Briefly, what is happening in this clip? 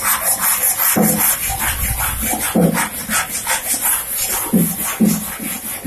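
Repeated rubbing strokes on wooden furniture, in a quick uneven rhythm, with short low squeaks scattered through.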